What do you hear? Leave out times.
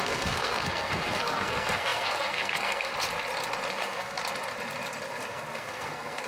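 Model garden-railway trains on 16mm-scale track.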